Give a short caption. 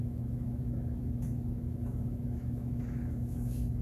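Steady low hum with two constant low tones over a faint rumble, the room's background with no one speaking.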